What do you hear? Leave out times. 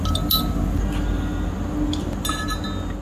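A tiny metal utensil clinking and scraping against a miniature metal wok as fried bread pieces are turned and lifted out: a handful of light, separate clinks.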